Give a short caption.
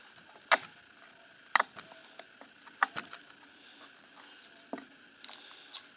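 Soft glittery slime being squeezed and kneaded by hand, giving irregular sticky clicks and pops, some sharp and some faint, with short gaps between them.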